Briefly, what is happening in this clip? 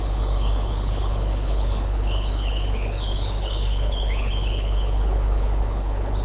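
Several small songbirds singing in short, repeated phrases, one after another, over a steady low hum of background noise.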